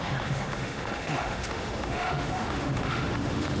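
A runner's footfalls and the jostling of a handheld action camera, with a steady low rumble of wind on the microphone and faint scattered voices around.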